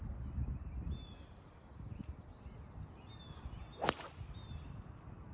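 Golf club swung through and striking a golf ball: a brief swish leading into one sharp crack about three and a half seconds in, over a steady high trill and a few chirps.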